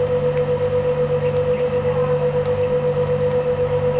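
A steady hum with a clear, steady high tone above it, pulsing slightly a few times a second.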